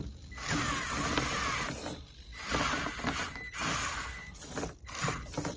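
Basher Rocksta 1/24 mini rock crawler's electric drivetrain whining in on-and-off bursts of throttle as it climbs a rock, ending in several quick short blips.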